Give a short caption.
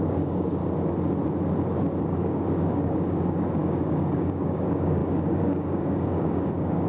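Airbus A321 airliner heard from inside the cabin in flight: the engines and the rushing airflow make a steady, even rumble with a low hum underneath, unchanging throughout.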